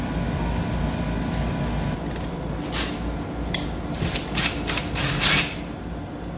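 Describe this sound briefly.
DeWalt cordless drill driver running at low speed, driving a wall switch's mounting screws into the electrical box. A steady motor sound.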